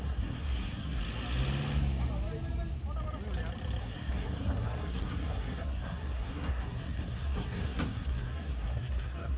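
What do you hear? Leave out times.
A soft-top off-road jeep's engine running at low revs with a steady low rumble, mixed with the voices of onlookers close by.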